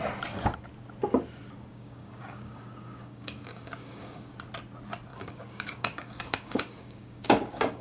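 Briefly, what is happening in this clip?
A screwdriver and hands working at a diecast model car and its plastic display base and packaging: irregular scraping and crinkling with scattered clicks and taps.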